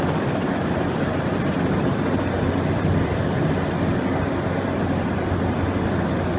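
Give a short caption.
Sikorsky S-58 heavy-lift helicopter hovering close overhead with a sling load, its rotor and engine running steadily and loudly with a low hum.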